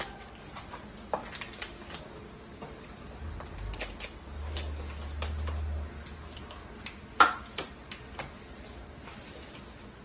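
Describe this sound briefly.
Hands unpacking doll accessories from a cardboard box insert: scattered light rustles and clicks of plastic wrap and cardboard.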